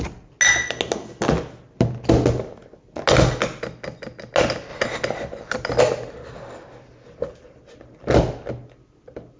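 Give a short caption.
Irregular thunks and knocks from a metal measuring cup and a brown sugar container being handled on a kitchen counter as brown sugar is scooped out.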